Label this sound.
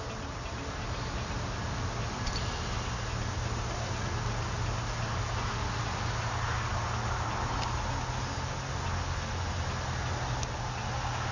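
mechanical drone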